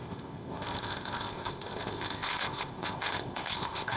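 Scissors snipping through the overhanging ends of patterned-paper strips along the edge of a cardstock card base, trimming off the excess. It is faint at first, then comes a quick run of short, sharp snips in the second half.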